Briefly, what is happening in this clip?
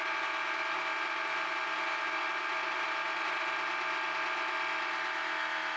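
Vibrating children's toothbrush motor buzzing steadily inside an aluminium foil takeaway tray floating on water, the thin foil carrying the buzz.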